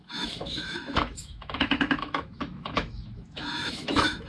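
Harley-Davidson Ironhead Sportster engine being turned over with its spark plugs out, to bring a pushrod's lifter to its lowest point. It gives a run of rapid mechanical clicks and rattles, with two short rushes of noise, one early and one near the end.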